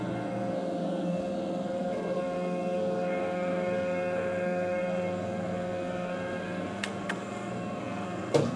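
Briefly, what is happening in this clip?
A Rockford hydraulic planer running under power: a steady hum from its 20 hp three-phase motor and hydraulic drive as the table travels.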